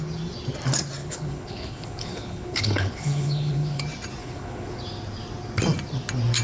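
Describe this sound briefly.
Scattered metal clicks, taps and scrapes of a pick and screwdriver working in the steel hub of a Bridgeport variable-speed pulley disc, prying loose a stuck key and old bushing, over a faint steady hum.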